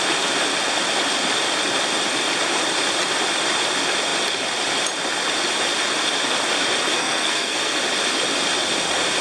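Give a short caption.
Clear, rocky stream rushing steadily over small cascades between boulders.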